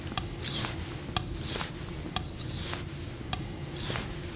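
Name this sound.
knife sharpening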